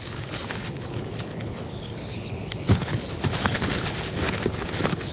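Soft, irregular crackling and rustling of dry leaf litter as wood ants crawl over it.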